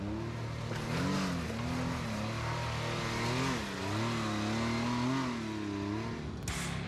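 Can-Am X3 side-by-side's turbocharged three-cylinder engine revving in uneven swells, its pitch rising and falling as the throttle is worked on a steep dirt-and-rock climb.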